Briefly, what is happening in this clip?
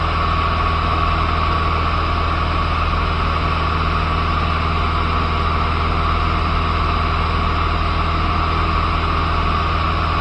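Cabin noise of a Cessna 150 in cruise: the four-cylinder Continental O-200 engine and propeller droning steadily, with a thin steady whine above the drone.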